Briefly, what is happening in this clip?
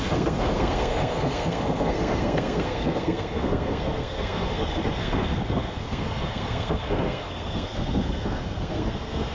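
A passenger train running, heard from an open coach door: a steady loud rumble and clatter of wheels on the rails.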